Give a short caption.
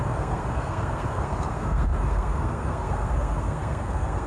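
Outdoor ambience: a steady background hiss with uneven gusts of low rumble from wind buffeting the microphone.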